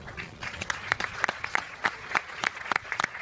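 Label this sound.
applause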